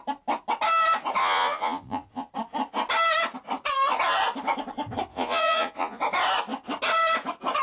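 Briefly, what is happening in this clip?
A flock of domestic chickens clucking in a dense run of short, overlapping calls.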